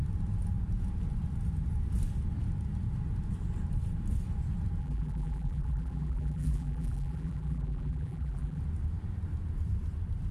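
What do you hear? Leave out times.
Steady low rumble inside the cabin of a jet airliner rolling along the runway after landing: engine and wheel noise.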